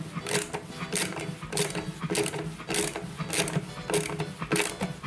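Ratchet wrench tightening the pulley bolt on a washing-machine drum shaft, clicking in quick even strokes about three times a second. The bolt is drawing the shaft into newly fitted bearings.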